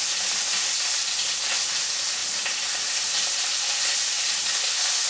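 Pork sausage frying in a pan, a steady sizzle.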